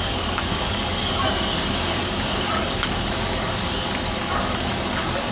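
Distant Shay geared steam locomotive working with a train: a faint, steady rumble without distinct exhaust beats, and a sharp click about two and a half seconds in.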